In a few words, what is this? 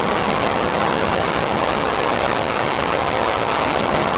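breathing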